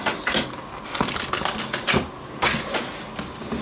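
Heavy pages of a large hardback book being turned and pressed flat by hand: a run of short, crisp paper clicks and rustles at an uneven pace, the sharpest about half a second in.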